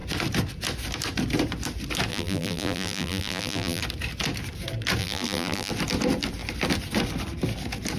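White wax crayon rubbed quickly back and forth over thin copy paper laid in an aluminium foil tray: a fast, irregular scratching with many small taps, like typing.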